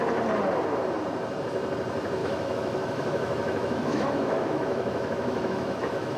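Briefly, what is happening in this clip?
Boring mill running as its table travels under a dial indicator, a steady motor whine.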